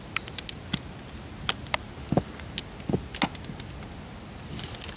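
Clear plastic bag of papers handled with gloved hands: scattered, faint, irregular crinkles and clicks, the loudest about three and a half seconds in.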